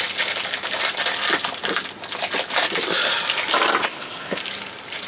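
Clear plastic packaging bag crinkling and rustling as it is handled, with a louder rustle about four seconds in.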